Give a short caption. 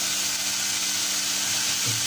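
Browned onions in hot oil in an aluminium pot sizzling hard just after a wet tomato mixture is poured in.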